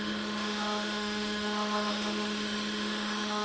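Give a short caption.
Wizmaker Artisan 01 desktop CNC router engraving pine with a 30-degree V-bit: the spindle runs with a steady whine while the bit cuts, and higher tones pulse and shift as the machine moves.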